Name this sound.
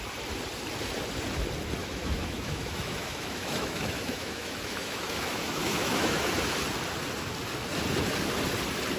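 ocean waves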